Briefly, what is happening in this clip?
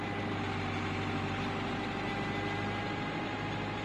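Stationary wheat thresher running while it is fed, driven by a Massey Ferguson 385 tractor's diesel engine: a loud, steady mechanical drone with a pulsing low beat.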